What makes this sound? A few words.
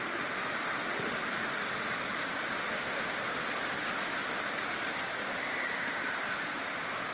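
miniature train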